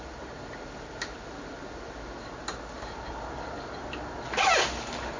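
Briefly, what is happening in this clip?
Scattered small clicks, taps and rubbing as a new electrolytic capacitor's leads are pushed through the holes of a TV power supply circuit board and the board is handled.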